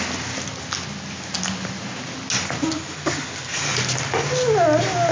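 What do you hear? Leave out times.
Belgian Malinois puppies whining.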